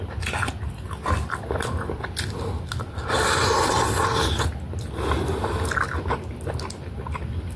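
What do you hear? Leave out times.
A man eating stir-fry with rice close to the microphone: chewing and biting.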